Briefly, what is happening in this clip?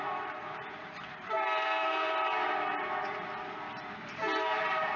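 GP9R diesel locomotive's multi-chime air horn sounding the grade-crossing signal as it approaches a road crossing: long, long, short, long. Each blast is a loud chord of several notes.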